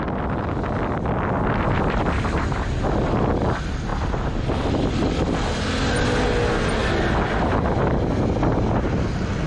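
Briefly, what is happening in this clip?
Motorcycle riding through city traffic: wind buffeting the microphone over engine and road noise.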